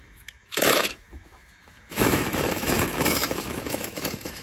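Hollow plastic ball-pit balls clattering and rustling against each other as a hand digs through them, a dense run of small clicks starting about two seconds in. A short, loud burst comes just under a second in.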